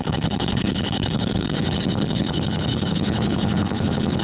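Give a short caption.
Tandem-rotor CH-47 Chinook helicopter in flight, heard from inside the cabin: very loud, steady noise with a high whine over a deep drone.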